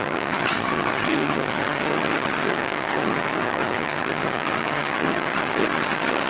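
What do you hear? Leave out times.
Steady rushing noise of rain and wind, with scattered soft knocks like footsteps on a wooden walkway.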